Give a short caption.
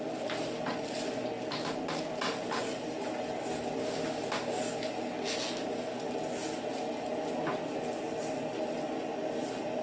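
Corded electric hair clipper with a number two guard running with a steady buzz as it shaves a toddler's head.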